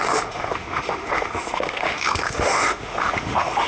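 Close-up wet chewing and lip-smacking as sour mango slices are eaten by hand: a run of short, irregular mouth clicks and smacks.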